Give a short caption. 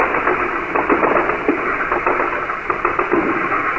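Greatest Raphael Beyblade Burst top spinning on a bare palm.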